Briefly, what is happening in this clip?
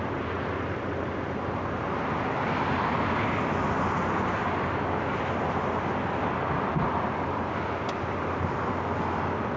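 Four-engine turboprop military transport of the C-130 Hercules type landing.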